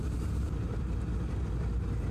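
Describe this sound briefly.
Heavy road traffic on a wet street: a loud, steady rumble of vehicle engines mixed with tyre noise on the rain-soaked pavement.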